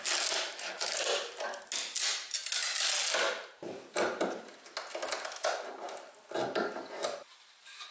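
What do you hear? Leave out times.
Steel chisel picking and prying damaged old plywood and loose splinters off the corner of an antique wooden vanity.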